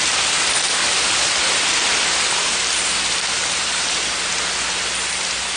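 Steady hiss of falling rain, fading slowly.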